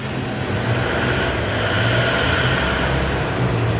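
Corrugated cardboard production line (corrugator) running, with the board moving on its conveyor belts: a steady machine noise with a low hum.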